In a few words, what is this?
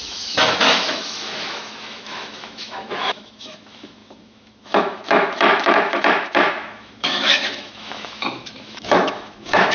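kitchen knife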